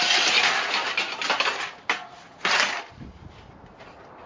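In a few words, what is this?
aluminum scrap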